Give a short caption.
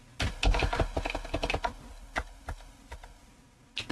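Typing on a computer keyboard.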